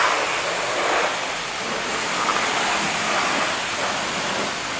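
High-pressure car wash wand spraying water onto a car's front bumper and grille: a steady, loud hiss of spray.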